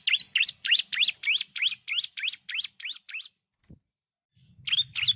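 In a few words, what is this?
prinia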